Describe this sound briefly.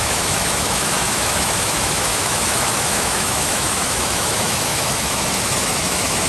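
Water falling in a curtain from a fountain's bowl and splashing into the pool below: a steady rushing splash.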